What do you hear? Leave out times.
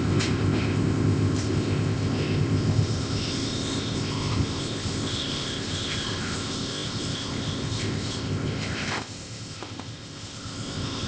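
Steady electrical hum and machine rumble of welding-shop equipment, with scattered clicks and ticks.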